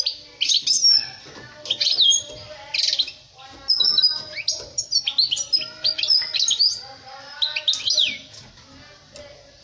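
European goldfinch singing: fast twittering phrases of quick, high, sliding notes, broken by short pauses.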